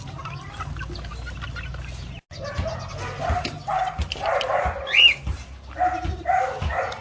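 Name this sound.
dog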